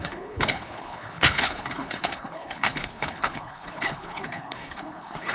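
A spoon scraping leftover ube halaya off a metal frying pan: a run of irregular scrapes and knocks against the pan, the loudest about a second in.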